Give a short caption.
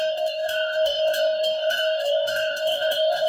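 Several handmade metal goat bells shaken together by hand, their clappers striking rapidly in a continuous clanging ring. The pitch shifts a few times as a different set of bells is rung.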